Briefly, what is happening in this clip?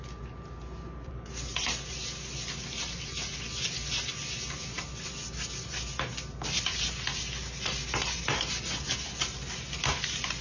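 A stiff-bristled scrub brush scrubbing a wet bathroom sink basin sprinkled with powder cleanser: continuous scratchy rubbing with many small irregular clicks and scrapes.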